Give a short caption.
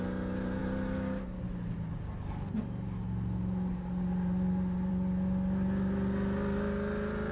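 Race car's engine heard from inside the cockpit, driven hard: its pitch climbs and drops again several times as the throttle is worked.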